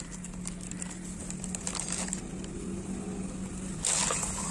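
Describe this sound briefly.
Handling noise of a leather-strapped wristwatch being turned over in the hands: scattered clicks and light knocks.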